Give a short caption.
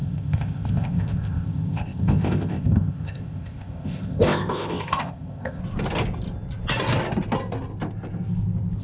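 Pickup truck engine idling steadily, with repeated clanks, knocks and rattles of scrap and curbside junk being handled and loaded into the truck bed. The clatter comes in several bunches.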